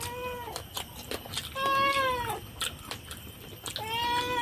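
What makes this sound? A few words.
cat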